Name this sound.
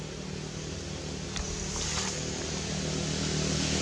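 birds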